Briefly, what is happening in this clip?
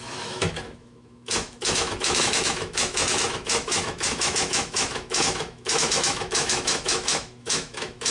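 Smith-Corona-built Concord 12 electric portable typewriter being typed on: fast runs of key strikes over the electric motor's hum.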